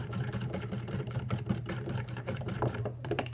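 Glue-and-borax slime being stirred in a plastic tub: quick small clicks and taps of the stirring utensil against the container, over a steady low hum.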